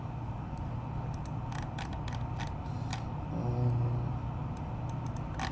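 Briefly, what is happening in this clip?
Typing on a computer keyboard.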